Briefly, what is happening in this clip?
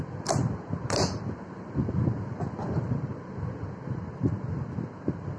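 Homemade glossy slime being poked and kneaded by hand, giving small sharp clicks and pops.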